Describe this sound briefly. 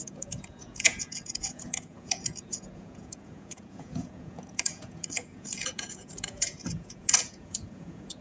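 Hobby-knife blade scraping and picking at hardened glue on a power-supply circuit board: irregular small scratches and sharp clicks of metal on hard glue.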